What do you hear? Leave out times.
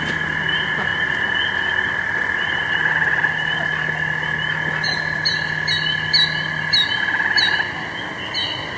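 Night chorus of frogs: long, steady trills overlap and take turns, with a faster pulsing call above them.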